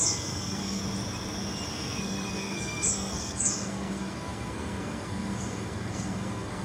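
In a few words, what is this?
flowerpecker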